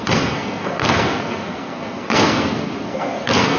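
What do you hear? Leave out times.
Basketball bouncing on a hardwood gym floor.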